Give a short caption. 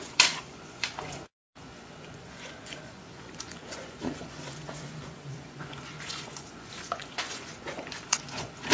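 Clear glitter slime with pearl beads mixed in, squeezed, stretched and kneaded by hand, making irregular wet clicks and crackles.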